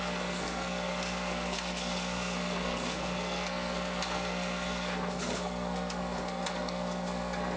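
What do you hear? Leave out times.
Automated rotary-indexing assembly machine running: a steady low hum with a dense layer of clicks, clatter and hiss from its pneumatic actuators and part feeders.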